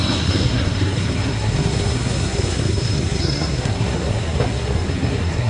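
Steady low rumble of street traffic, with no single vehicle or event standing out.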